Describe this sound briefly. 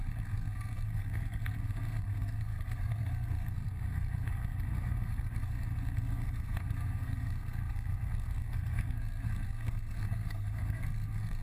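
Polaris 800 twin-cylinder ATV engine running at a steady, moderate pace on a dirt trail, heard close up from a camera mounted on the machine: a constant low engine hum with no sharp revs.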